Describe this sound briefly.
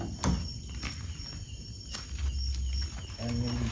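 Scattered footsteps and light knocks on paving, over a steady high chirping of crickets.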